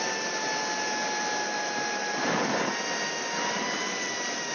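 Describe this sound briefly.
Mini turbojet engine running on a test stand.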